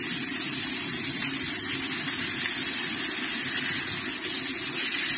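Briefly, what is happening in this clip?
Chicken pieces in a lemongrass marinade sizzling loudly on a hot ridged grill pan.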